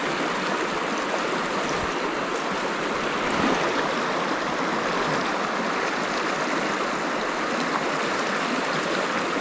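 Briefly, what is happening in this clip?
Creek water rushing steadily over a shallow riffle, the stream running high after rain.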